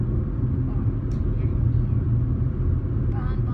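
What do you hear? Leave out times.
Steady road and engine rumble inside the cabin of a moving car.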